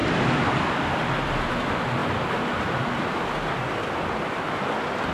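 Heavy rain falling, a dense steady hiss that cuts in abruptly a moment in.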